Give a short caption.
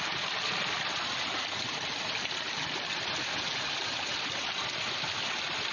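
Small waterfall splashing steadily over mossy rocks: a continuous, even rush of falling water.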